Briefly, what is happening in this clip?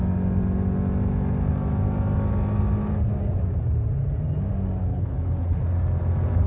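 Caterham R400's four-cylinder engine driven hard on track, heard from the open cockpit: the engine note climbs through the revs and breaks off at gear changes again and again.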